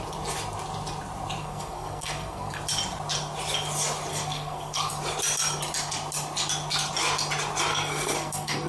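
Chopsticks clicking and scraping against a porcelain rice bowl as food is shoveled from the bowl into the mouth: a string of quick, light clicks, sparse at first and busiest in the second half.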